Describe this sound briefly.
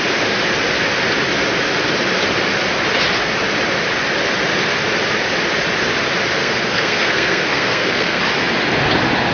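Steady heavy rain.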